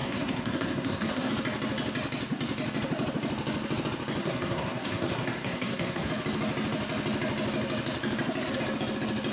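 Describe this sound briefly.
Mini bike's small single-cylinder engine running steadily at idle.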